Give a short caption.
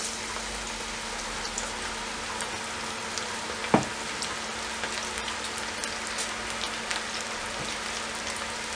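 Onion pakoda (gram-flour onion fritters) deep-frying in hot oil in a kadai.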